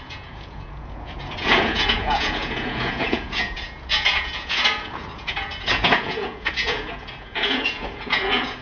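Engine hoist with a V8 engine hanging from its chains being pushed across a concrete floor: casters rumbling, chains and steel clinking, and irregular clanks, the sharpest about two seconds in and again about six seconds in.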